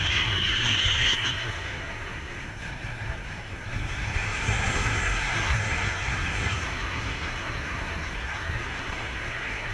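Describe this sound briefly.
Wind rushing over the microphone of a camera carried on a paraglider in flight.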